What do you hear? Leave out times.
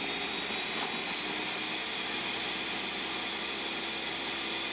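Ninja countertop blender running steadily, blending mint chocolate chip ice cream and milk into a milkshake.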